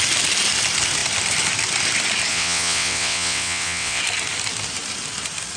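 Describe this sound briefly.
Märklin H0 model trains running on metal M track, a steady rush of wheel and motor noise.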